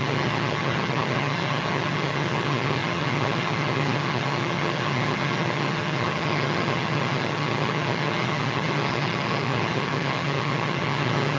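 Steady mechanical hum: a constant low drone with an even hiss above it, unchanging throughout.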